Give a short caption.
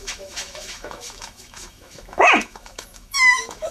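Eight-week-old miniature schnauzer puppies at play: light scuffling.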